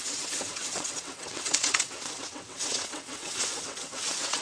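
Dead branches and twigs rustling and cracking as they are pulled and dragged from a pile of fallen deadwood for firewood, with a run of sharp snaps about two seconds in.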